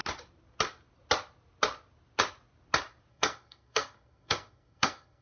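A wooden stick striking a crumpled sheet of paper held in the hand, about two hits a second, eleven in all. Each hit is a short, flat papery smack.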